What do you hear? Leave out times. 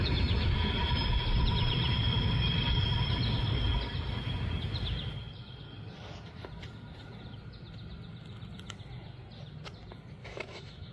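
Freight train rumbling past with a few thin, steady high squeals over the low rumble.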